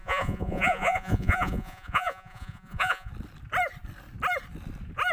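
A dog barking repeatedly: about nine short barks, each rising and then falling in pitch. They come quickly in the first two seconds, then about one every three-quarters of a second.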